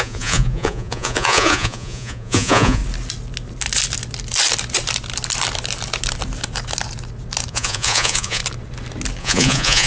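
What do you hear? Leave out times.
Trading card packs and their cardboard box being opened by hand: a string of short, irregular crinkles and rips of foil wrappers and card stock.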